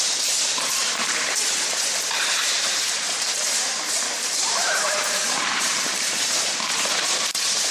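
Tennis balls being hit with racquets and bouncing on indoor courts, a run of sharp pops a fraction of a second apart in a large tennis hall, with voices in the background.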